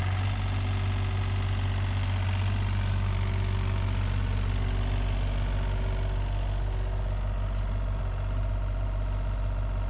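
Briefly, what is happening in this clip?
Takeuchi TB235-2 mini excavator's diesel engine running steadily under hydraulic load while the machine uses its bucket to pull itself out of mud.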